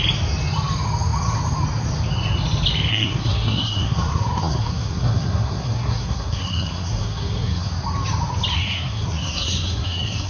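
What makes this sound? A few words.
bird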